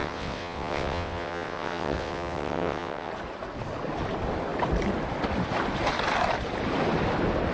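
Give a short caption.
Water rushing and splashing against a sailing kayak moving under sail, with wind buffeting the microphone.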